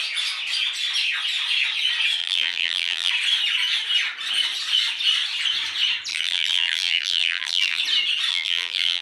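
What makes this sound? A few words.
birds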